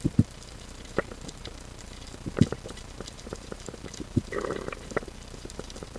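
Underwater ambience: a low hiss broken by irregular sharp clicks and knocks, with a short gurgling rush about four and a half seconds in.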